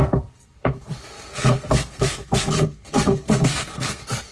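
Sanding block rubbed back and forth over a painted wooden dollhouse wall piece, about three strokes a second, after a single knock at the start. This is the fine-grit pass that knocks down the wood fibres raised by the first coat of paint.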